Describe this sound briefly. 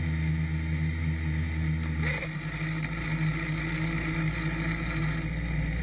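Race prototype's engine heard from the cockpit, running steadily at a near-constant pitch as the car rolls slowly.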